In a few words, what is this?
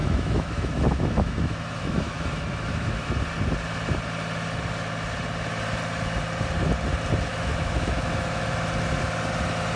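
tractor engine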